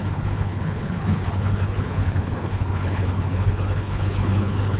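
A heavy diesel engine running with a steady low drone, which steps up in level just as the sound begins and then holds.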